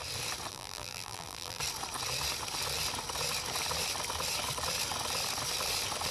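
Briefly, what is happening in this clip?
Plastic LEGO Technic parts clicking and clattering as they are handled and snapped together.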